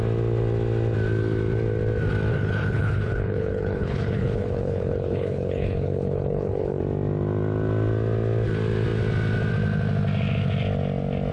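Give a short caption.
Several pit bike engines racing together, each revving up and falling away in turn, their pitches rising and dropping out of step with one another.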